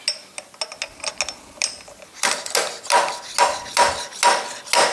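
Metal fork parts of a 2007 Honda Gold Wing GL1800 knocking together as the fork tube is slid hard against the old guide bushing, used as a driver, to seat the new guide bushing in the slider. A few faint clicks, then from about two and a half seconds in a steady run of sharp, ringing metal knocks, two or three a second.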